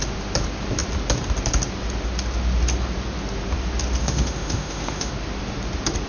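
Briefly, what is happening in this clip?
Typing on a computer keyboard.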